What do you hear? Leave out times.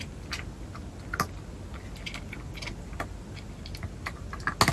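A cat crunching dry kibble from a shallow dish: faint, irregular crisp clicks, with a few sharper ones standing out.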